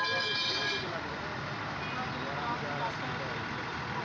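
A vehicle horn sounds one steady note for about a second, then gives way to the steady road and engine noise of a moving bus with voices faintly underneath.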